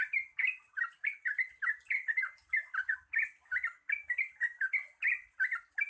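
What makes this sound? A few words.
bulbul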